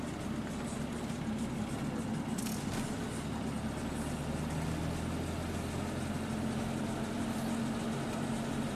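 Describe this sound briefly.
Car engine running steadily with a low hum.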